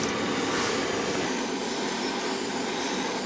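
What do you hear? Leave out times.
Handheld gas torch burner running with a steady hiss, its flame held on wood pellets to light them.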